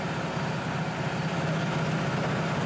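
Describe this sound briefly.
Diesel pulling tractors running flat out under load.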